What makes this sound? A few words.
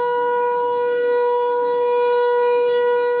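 tornado siren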